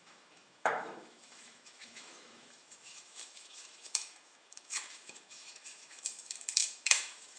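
Model car parts handled on a tabletop: a sharp knock about half a second in, then scattered light clicks and scrapes of small plastic parts, the loudest near the end.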